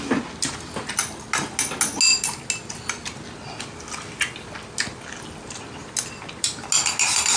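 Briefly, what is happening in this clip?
A plastic spoon scraping and clicking against a disposable aluminium foil tray of fried rice.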